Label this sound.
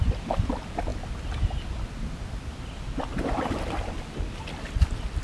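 water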